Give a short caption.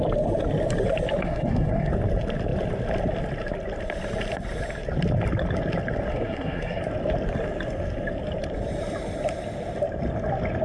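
Underwater sound of a scuba diver breathing through a regulator.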